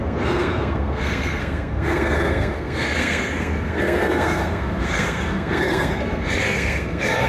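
A person breathing hard and fast close to the microphone, in and out about once a second: out of breath after climbing the bell tower's stairs.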